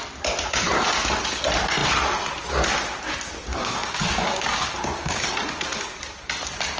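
Dogs' claws clicking and paws thudding in quick, irregular scrabbles on a hard tile floor as a black Great Dane and a smaller black dog romp and wrestle.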